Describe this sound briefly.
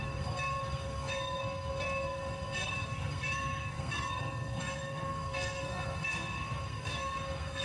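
Steam locomotive's bell ringing steadily in an even rhythm of strokes, over the low rumble and hiss of the engine.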